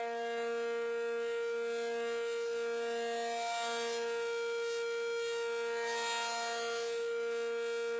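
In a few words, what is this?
warning siren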